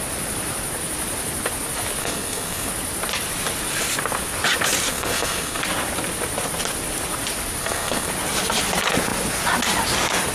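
A steady, high chirring of night insects, over scattered light clicks, rustles and shuffling footsteps from people standing close by. A few louder rustles and knocks come in the last three seconds.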